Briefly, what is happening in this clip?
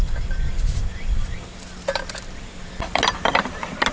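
Light clicks and taps of pour-over coffee gear being handled on a wooden camp table: a hand coffee grinder tipped into a dripper and set down.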